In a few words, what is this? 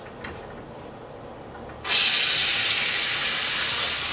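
frying egg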